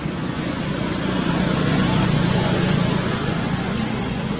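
Motor vehicle running, a low engine hum over steady road noise that swells to its loudest about halfway through and then eases off.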